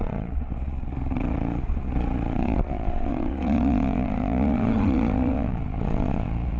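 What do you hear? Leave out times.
Motocross dirt bike engine running hard, its pitch repeatedly rising and falling with the throttle and gear changes.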